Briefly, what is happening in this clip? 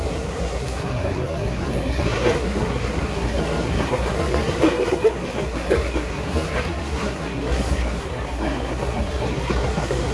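Freight train rolling along the track, heard from aboard one of its cars: a steady low rumble of wheels on rail with scattered clacks as the wheels cross rail joints.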